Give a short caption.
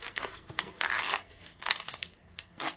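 Packing materials being handled and torn while a potted plant is packed.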